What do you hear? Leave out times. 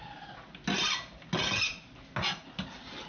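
Kitchen knife chopping shallots on a plastic cutting board: irregular sharp knocks of the blade on the board.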